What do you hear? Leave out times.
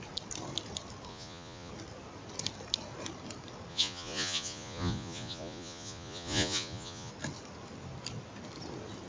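Sparrows pecking at mixed seed on a wooden platform feeder: scattered faint, sharp taps and crunches of beaks on seed and tray.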